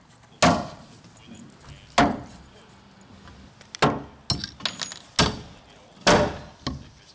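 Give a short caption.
Hammer driving nails by hand through a 2x plate into a wooden header lying on a plywood deck. More than a dozen sharp blows come at irregular spacing, in short runs with pauses between them.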